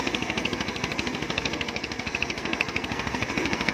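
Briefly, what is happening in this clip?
Mobile corn sheller running: its engine and threshing drum make a loud, steady, rapid rattling clatter as shelled corn kernels pour out of the chute.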